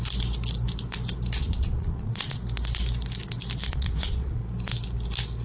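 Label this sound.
candy wrapper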